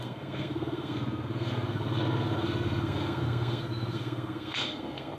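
Commercial front-loading washing machine running, a steady low motor hum with a fine flutter that swells in the middle and eases off. A single sharp click comes near the end.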